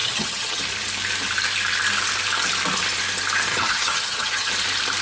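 Batter-coated chicken pieces sizzling steadily in hot oil in a frying pan, with a few light clicks of a spatula turning them in the pan.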